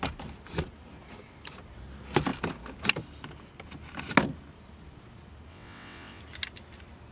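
Clicks, knocks and rattles of a Ford Focus RS's stock shifter assembly, metal and plastic, being worked loose and lifted out of the centre console. The loudest knocks come about two and a half, three and four and a half seconds in, with only a few faint clicks after that.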